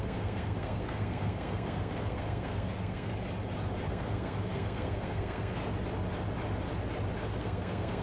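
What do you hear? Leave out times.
Passenger train coaches rolling along the track: a steady, loud rumble with a low hum underneath.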